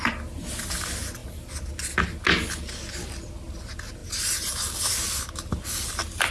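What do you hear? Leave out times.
Packaging being handled and torn open: scattered clicks and knocks.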